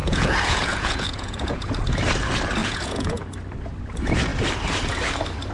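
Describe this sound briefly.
Wind buffeting the microphone in a steady low rumble, over the noise of the boat on the water.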